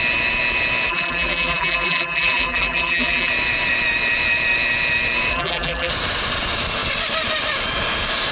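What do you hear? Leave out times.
VEVOR 1550 W magnetic drill press motor running under load, driving a 2-inch carbide-tipped annular cutter through 1/2-inch mild steel with a steady whine.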